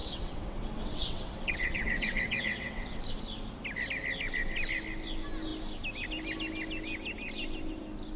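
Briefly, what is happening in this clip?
Birds singing outdoors.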